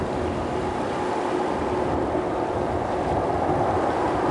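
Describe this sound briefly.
Distant jet airliner engines.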